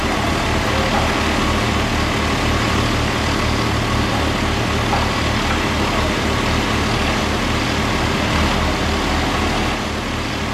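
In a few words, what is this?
fire truck engine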